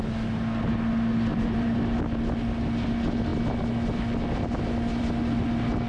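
Motorboat engine running at a steady speed, one constant droning pitch, with wind buffeting the microphone.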